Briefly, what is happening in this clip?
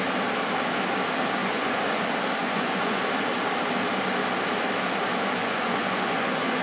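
Hobart HBA2G double rack gas oven running a bake cycle.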